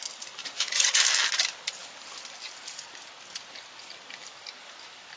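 Paper burger wrapper rustling as it is handled: a short crinkle at the start, then a longer one about half a second in, followed by faint small ticks.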